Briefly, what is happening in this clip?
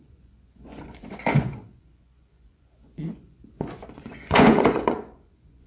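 Hands handling a cardboard gift box.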